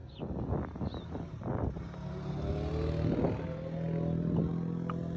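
A motor engine running steadily from about one and a half seconds in, with a short rise in pitch soon after it starts, after a few brief knocks at the start.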